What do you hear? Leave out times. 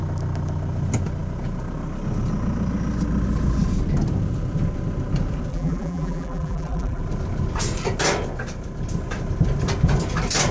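Car engine running steadily at low speed, heard from inside the cabin, with frequent knocks, clunks and rattles as the car crawls over a potholed, broken road surface.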